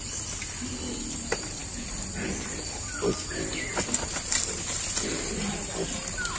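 Piglets grunting softly now and then as they root and forage through wet leaves and grass, over a steady high hiss.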